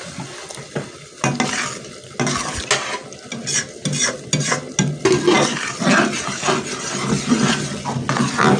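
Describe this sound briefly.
A metal fork-turner scraping and tapping against the sides and bottom of a metal pan as a thick milk and chhena mixture for kalakand is stirred over the flame, with the mixture faintly sizzling and bubbling.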